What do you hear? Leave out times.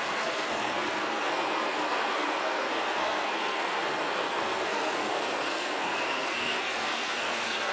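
Intercity train of white coaches running past on the platform track.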